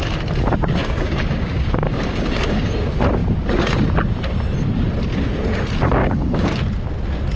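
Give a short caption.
Mountain bike riding a dry dirt trail: steady wind rushing over the microphone, with the tyres rumbling over the ground and frequent brief knocks and rattles from the bike as it hits bumps.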